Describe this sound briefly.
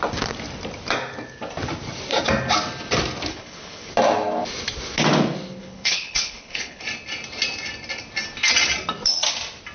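Hand tools clinking and clicking against metal, in irregular short knocks, as the cylinder head and cylinder are unbolted and lifted off a 130 cc Simson two-stroke engine.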